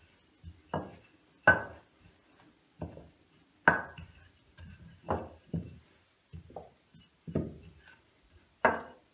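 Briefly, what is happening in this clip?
A wooden rolling pin being pushed back and forth over firm dough on a silicone pastry mat.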